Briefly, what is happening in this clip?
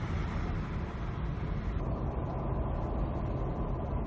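Steady road and wind noise from inside a vehicle driving at speed while towing a travel trailer.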